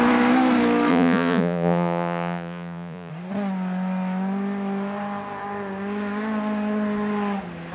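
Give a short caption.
Rally cars driven hard one after another on a gravel stage, including a Ford Escort RS 2000, their engines revving up and dropping back through gear changes. The engine note changes abruptly several times as one car's run gives way to the next.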